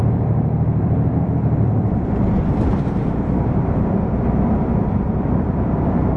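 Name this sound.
bus engine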